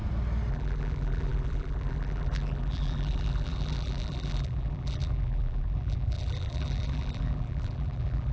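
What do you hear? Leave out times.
Old four-wheel-drive pickup truck driving in town traffic, heard from inside the cab: a steady low engine and road rumble.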